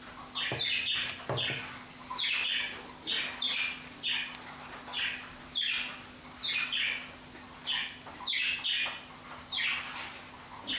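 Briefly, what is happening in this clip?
Female veiled chameleon chewing cucumber.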